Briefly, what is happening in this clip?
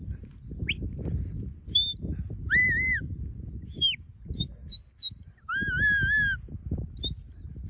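Shepherd's whistle commands to a working sheepdog: a long series of short, sharp whistled notes, mostly high and arched, with a few lower warbling notes among them.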